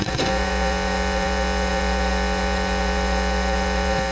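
Steady mains hum with a buzz of many overtones, as from an electric guitar rig's amplifier switched on and idle. A few clicks at the start and a single click near the end.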